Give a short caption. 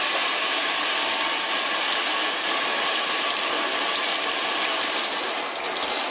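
Industrial machinery running steadily: a loud, even whir carrying several steady tones.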